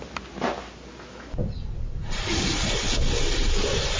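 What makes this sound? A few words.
water tap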